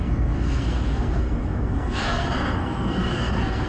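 A man breathing out hard after a resistance-band exercise, one loud breath about two seconds in and a softer one near the end, over a steady low hum.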